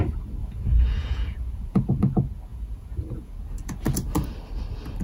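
Laptop keyboard being typed on: scattered keystrokes in small clusters, quiet.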